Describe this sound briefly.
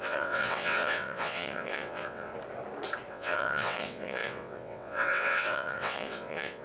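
Wooden balls rolling round a shallow wooden bowl.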